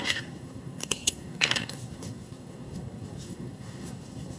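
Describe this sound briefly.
Scissors snipping crochet yarn.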